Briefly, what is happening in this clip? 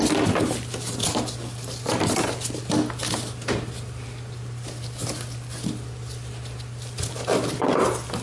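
Scattered clicks, light knocks and rustling as gloved hands work the fuel line fittings and wiring connector loose from the fuel pump module on top of a fuel tank. A steady low hum runs underneath.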